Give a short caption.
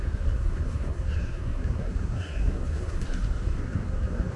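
Feral pigeons cooing, with occasional wing flaps, over a steady low rumble.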